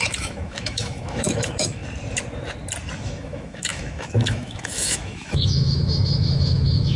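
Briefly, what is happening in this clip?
Fork and spoon clinking and scraping against ceramic plates in scattered sharp clicks while people eat.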